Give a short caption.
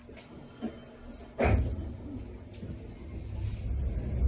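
Sapporo streetcar pulling away from a stop.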